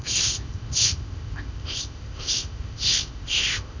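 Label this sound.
safety razor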